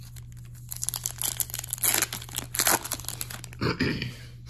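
Plastic foil trading-card pack wrapper being torn open and crinkled by hand, a run of irregular crackling rips over a couple of seconds, with a shorter burst near the end.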